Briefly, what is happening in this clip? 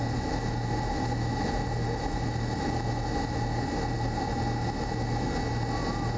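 Cabin noise of a McDonnell Douglas MD-83 taxiing with its tail-mounted Pratt & Whitney JT8D turbofans at idle.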